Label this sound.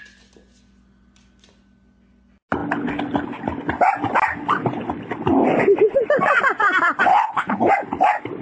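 dog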